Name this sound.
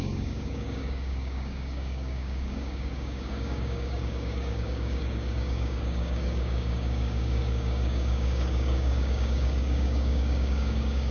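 engine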